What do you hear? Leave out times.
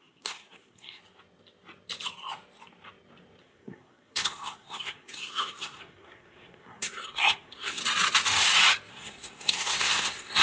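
Freezer frost being bitten and chewed.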